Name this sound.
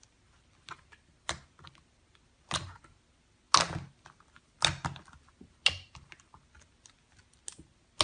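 slime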